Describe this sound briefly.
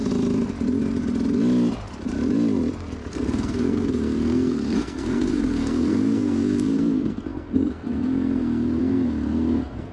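Two-stroke dirt bike engine running hard and revving up and down as the throttle is worked.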